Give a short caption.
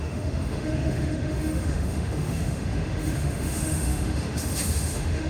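A freight train's cars, gondolas giving way to autoracks, rolling past: a steady rumble and clatter of steel wheels on the rail.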